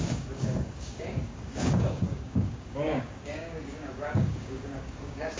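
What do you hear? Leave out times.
A large fiberglass deck panel knocks and thuds against a skiff hull as it is lowered and shifted into place.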